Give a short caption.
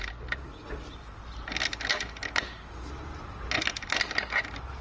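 Hand ratchet clicking in quick runs of strokes as it tightens the 10 mm bolts holding a motorcycle's license plate frame from behind the rear fender.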